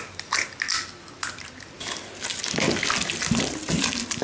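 An egg cracked into a bowl, a few sharp clicks of shell in the first second and a half, then thick churro dough of cooked flour, butter and water squelching as it is worked to take in the egg.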